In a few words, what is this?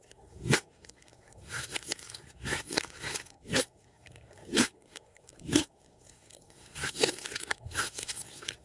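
slime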